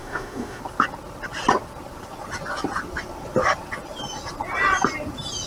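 Tennis ball struck back and forth in a rally: a few sharp racket-on-ball pops over near silence, the loudest about one and a half seconds in and the others roughly one and a half to two seconds apart.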